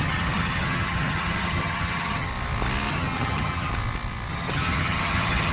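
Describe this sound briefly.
Lohmann 18cc two-stroke diesel moped engine running steadily while the bike is ridden, a buzzing note with wind on the microphone.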